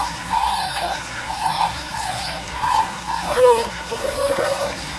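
Dogs whining and howling in a string of short, gliding cries. About three and a half seconds in, a longer falling howl overlaps another cry, then a drawn-out howl follows.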